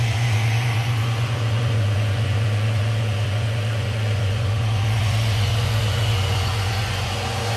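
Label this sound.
car engine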